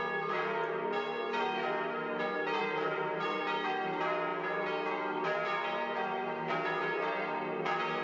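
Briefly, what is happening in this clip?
A ring of five swinging church bells, tuned in a diatonic scale on E-flat, ringing together in a steady peal of many overlapping strokes with long ringing tones.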